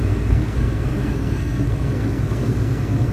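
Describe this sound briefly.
Steady low rumble of a car driving along, engine and tyre noise heard from inside the cabin.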